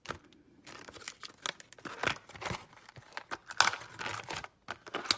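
Stiff clear plastic blister pack crinkling and crackling as it is picked up and turned over in the hands, in a quick, irregular run of crackles.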